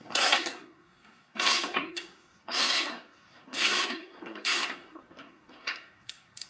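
Socket ratchet wrench ratcheting on its back-swings as it loosens an air compressor tank's drain valve. There are about five half-second ratcheting runs, then a few single clicks near the end.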